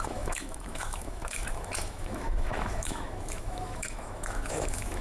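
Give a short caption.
Close-miked eating sounds.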